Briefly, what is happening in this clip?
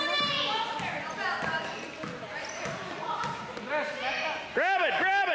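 Basketball dribbled and bounced on a gym floor during a children's game, with children and adults shouting throughout.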